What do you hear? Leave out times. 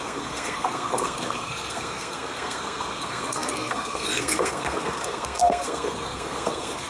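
A large flock of white chickens clucking and calling all together in a steady chatter.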